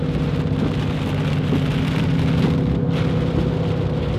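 Heavy rain drumming on a moving car from inside the cabin, with tyre spray on the wet highway and the steady drone of the Ford Mustang GT's 4.6-litre V8 cruising underneath.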